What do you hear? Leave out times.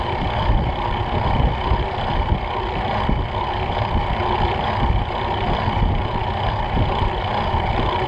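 Wind buffeting the microphone of a bike-mounted camera while riding at speed, with a steady rolling hiss and hum of bicycle tyres on wet asphalt.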